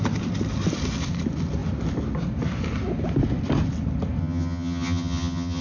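Cardboard advent-calendar box being handled: small taps, clicks and light rustling as a compartment is opened and a small wrapped item is taken out, with one sharper knock about three and a half seconds in.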